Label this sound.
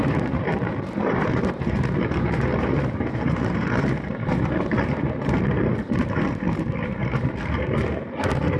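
wind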